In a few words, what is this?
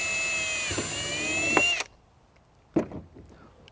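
cordless drill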